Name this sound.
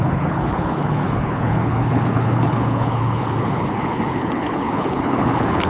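car engine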